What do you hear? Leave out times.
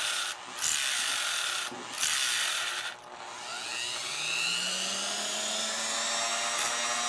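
Handheld rotary tool with a small cut-off disc cutting into a laptop fan's frame.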